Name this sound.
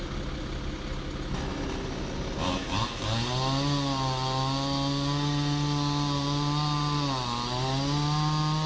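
chainsaw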